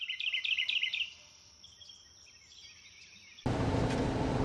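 A bird singing a quick run of about eight chirps, followed by fainter bird calls. About three and a half seconds in, a steady, louder drone of vehicle driving noise with a low hum starts suddenly.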